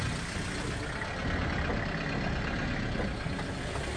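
4WD vehicle engine running steadily at idle, a low rumble.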